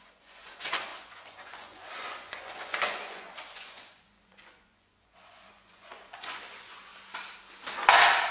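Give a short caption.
Small plastic Playmobil figures and a toy sword handled and set down on a desk: irregular clicks, taps and light clatter mixed with stretches of rustling.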